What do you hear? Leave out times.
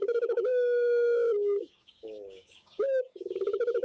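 A caged dove, the bird called tekukur in Indonesian, cooing.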